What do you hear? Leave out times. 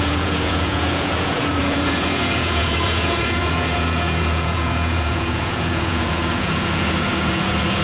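John Deere tractor's diesel engine running steadily under load as it pulls a MacDon mower-conditioner through standing rye, growing louder as the tractor and mower pass close by.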